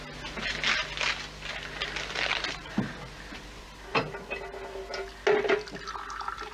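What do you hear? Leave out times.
Small kitchen clicks and rattles.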